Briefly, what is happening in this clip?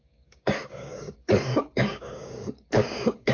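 A young man's coughing fit.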